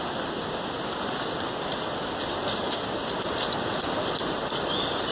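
Small fire of dry bamboo leaves and twigs crackling as it catches, with scattered sharp little snaps and ticks starting about one and a half seconds in, over a faint steady hiss.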